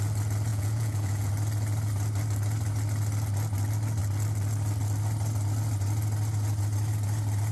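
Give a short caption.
Engine of an early Chevy II Nova drag car idling steadily: a loud, even, low drone with no change in revs.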